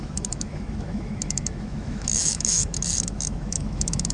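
Fishing reel ratcheting in quick bursts of sharp clicks while a big white sturgeon pulls on the line. Under it, a boat engine runs with a steady low drone.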